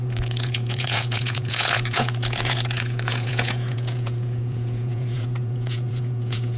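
Foil trading-card pack wrapper being torn open and crinkled by hand, a burst of tearing and crackling starting about half a second in and lasting a few seconds, then dying down to a few faint rustles.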